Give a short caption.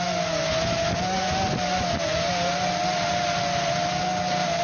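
ZMR250 racing quadcopter's four brushless motors and propellers whining loudly, heard from the camera mounted on the quad, the pitch wavering up and down as the throttle changes. Wind buffets the microphone underneath.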